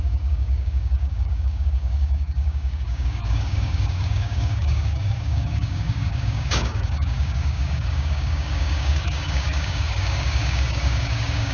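Ford 302 cu in (5.0 L) small-block V8 idling with a steady low rumble. A single sharp click sounds about six and a half seconds in.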